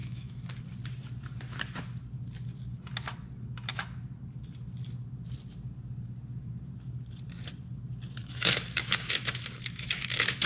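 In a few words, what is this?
plastic wrapper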